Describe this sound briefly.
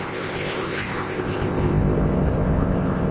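Eurofighter Typhoon's twin EJ200 turbofans during a display pass: broad jet noise that grows steadily louder.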